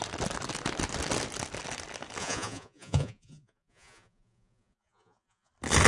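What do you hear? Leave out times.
Bicycle tyre rolling over and crushing dry instant-noodle blocks.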